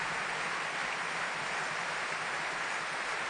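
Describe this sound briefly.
Large theatre audience applauding, a dense and even clapping that holds steady at the close of the performance.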